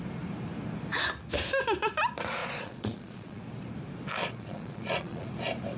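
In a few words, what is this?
human voice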